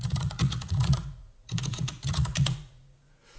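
Fast typing on a computer keyboard: two quick runs of keystrokes with a short break about a second in.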